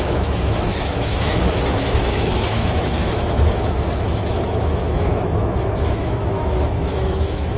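Steady engine and road noise heard from inside a moving city transit bus.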